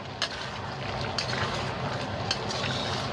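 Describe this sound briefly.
A metal spatula stirring and scraping thick chicken curry in a steel wok, with irregular scrapes and clinks against the pan over a steady simmer.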